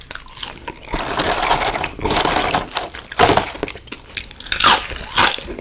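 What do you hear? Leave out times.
A person chewing and biting McDonald's french fries close to the microphone, in a run of short crunching bites.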